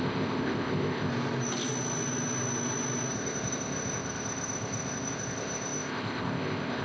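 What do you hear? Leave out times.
Industrial electric stirrer motor running steadily as it mixes a liquid in a tin can, giving a constant machine hum.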